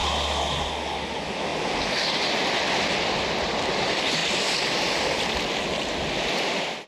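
Ocean surf washing onto a beach, with waves breaking louder about two seconds in and again about four and a half seconds in. It cuts off suddenly near the end.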